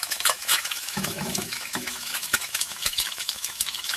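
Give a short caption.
Eggs frying in oil in a pan, a dense crackling sizzle, with a metal slotted spatula working under them.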